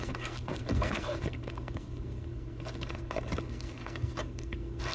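Cardboard Fruit Roll-Ups box being turned over in the hands: faint scrapes and taps of fingers on the cardboard, with one sharper knock about a second in.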